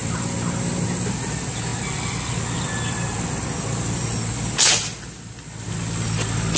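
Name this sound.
airgun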